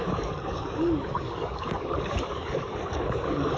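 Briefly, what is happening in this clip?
Paddles stroking through choppy seawater, with water splashing and lapping against an inflatable tandem kayak's hull, and some wind on the microphone.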